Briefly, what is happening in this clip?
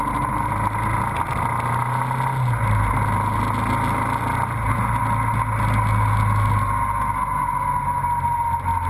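Motorcycle engine running as the bike rides through city traffic, with a steady high whine that wavers slightly in pitch over a low rumble that rises and falls with the throttle.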